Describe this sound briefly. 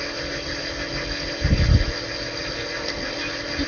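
Handling noise from spiking a paper firework shell by hand: two dull low thumps as the shell is turned and knocked, with faint clicks of the string being pulled taut. A steady mechanical hum runs underneath.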